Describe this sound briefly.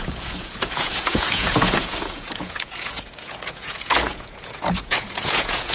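Dry branches and twigs being laid and pushed into the rib work of a debris-shelter frame: bursts of rustling and crackling twigs with sharp knocks of stick against stick.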